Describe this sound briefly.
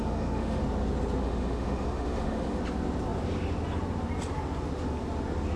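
Kobe Electric Railway electric train: a steady low rumble.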